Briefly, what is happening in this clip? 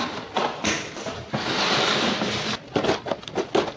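Packing tape and cardboard being torn and peeled off a large parcel by hand: irregular rips, crackles and sharp clicks.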